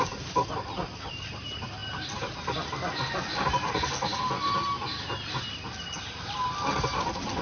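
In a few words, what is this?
chicken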